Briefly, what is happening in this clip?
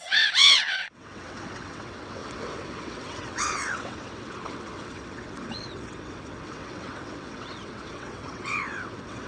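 Black-headed gulls calling.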